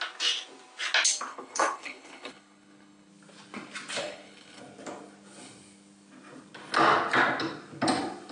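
Light knocks and clicks of a plywood block being set on a bench leg, then a steel bar clamp handled and tightened, with two louder metallic rasps and clinks about six and a half to seven and a half seconds in.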